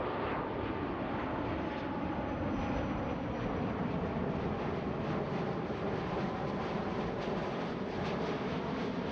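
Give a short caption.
Airbus A330-200 twin-engine jet airliner on landing approach, its turbofan engines running with a steady roar and a faint whining tone.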